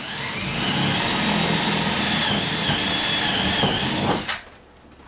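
18-volt cordless drill running for about four seconds, its motor whine rising at first and then holding steady before it stops.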